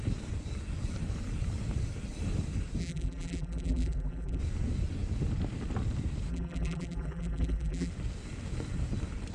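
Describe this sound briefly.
Wind rushing and buffeting over the microphone of a moving rider: a steady, fluttering rumble with a hiss over it, with no engine tone in it.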